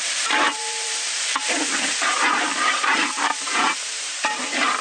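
Sliced onions and green chillies sizzling in hot oil in a large metal kadai, fried toward golden for a curry base. A long metal ladle scrapes and stirs them against the pan in repeated strokes, with a few short metallic rings.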